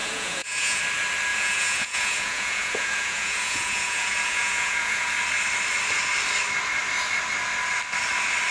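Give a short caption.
Argon TIG welding on stainless steel.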